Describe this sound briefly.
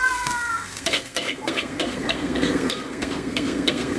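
Metal spatula scraping and clacking against a wok as fried rice is stir-fried, with sizzling underneath.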